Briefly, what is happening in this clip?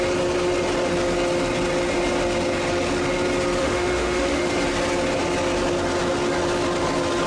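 A tractor and a Claas self-propelled forage harvester running steadily while chopping standing corn, heard from inside the tractor cab: an unbroken machine drone with a steady humming tone.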